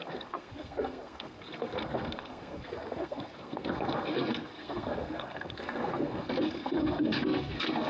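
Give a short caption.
Water gurgling and splashing along a canoe's hull as it moves through the water, with many irregular knocks.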